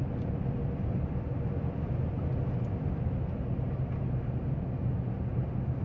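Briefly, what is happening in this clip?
A semi-trailer truck cruising along a highway.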